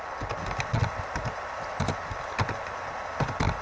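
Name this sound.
computer keyboard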